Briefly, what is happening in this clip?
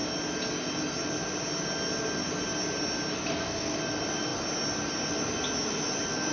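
Blown-film extrusion line for LDPE liners running steadily: a constant whirring drone from its air-ring blower and motors, with several steady whining tones over the noise.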